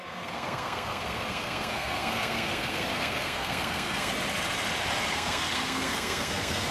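Diesel engine of a DAF XF tractor unit pulling away and driving close past, swelling to its loudest as the cab goes by, with tyre and road noise. A short sharp sound at the very start.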